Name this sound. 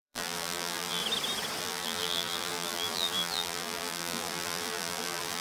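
waterfall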